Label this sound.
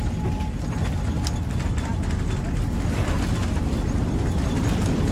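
airplane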